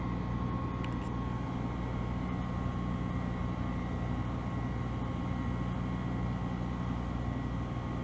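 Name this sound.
diesel engine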